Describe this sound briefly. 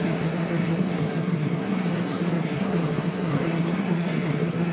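A grid of KTM 690 Duke race bikes, their single-cylinder engines idling and blipped together in a steady drone that slowly grows louder.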